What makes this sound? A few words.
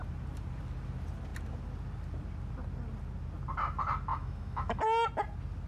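rooster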